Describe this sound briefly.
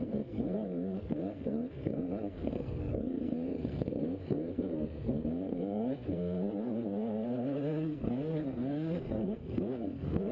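Dirt bike engine heard from the rider's helmet, revving up and down continuously as the throttle is worked and gears change while riding off-road.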